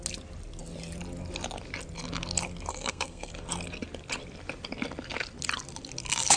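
Close-miked mukbang eating sounds: wet chewing, smacking and slurping of a spicy noodle dish with baby octopus, in a stream of quick clicks and squishes. The loudest smacks come about six seconds in.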